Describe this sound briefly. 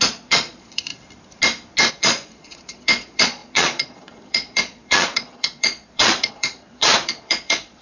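Ball-peen hammer striking a long steel drift punch to drive a shaft out of a vintage Harley-Davidson four-speed transmission case.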